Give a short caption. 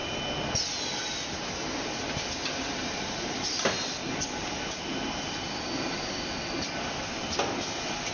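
DS-JG square air fryer paper liner forming machine running.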